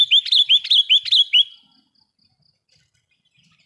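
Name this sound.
bulbul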